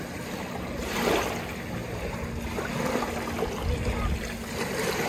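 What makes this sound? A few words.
water waves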